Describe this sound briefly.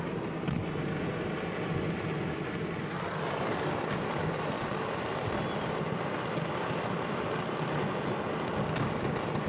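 Stockpiled fireworks at a fireworks market exploding in a continuous, dense crackle of bangs and pops as the market burns.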